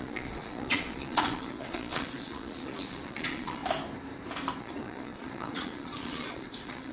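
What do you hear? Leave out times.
Close-up eating sounds of fufu and meat eaten by hand: irregular wet mouth smacks and sharp clicks from chewing and fingers on plates, over a steady low hum.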